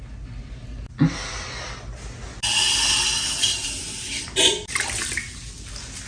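Wet clay slip being scraped and wiped off a spinning pottery wheel head with a wooden tool, a wet, watery scraping over a low steady hum, in several short cut-together pieces. A short thump about a second in.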